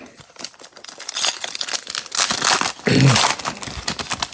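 Foil trading-card pack wrapper being torn open and crinkled by hand: a run of crackly rustling and tearing, loudest in the middle. A brief low voice sound about two and a half seconds in.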